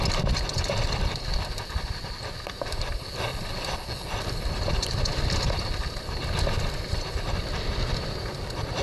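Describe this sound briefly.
Downhill mountain bike rolling fast down a dirt and gravel trail: tyre noise and the rattle of the bike, with wind on the microphone.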